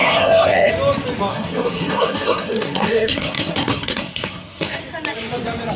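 Children's running footsteps, a quick irregular patter of short taps on packed dirt and a foam mat, after a burst of voices calling out at the start.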